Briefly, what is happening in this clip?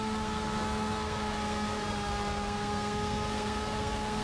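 Brushless pusher motor and propeller of a TBS Caipirinha flying wing, heard from its onboard camera: a steady buzzing whine whose pitch steps up and down a little several times as the throttle changes. Steady rushing wind noise on the camera's microphone.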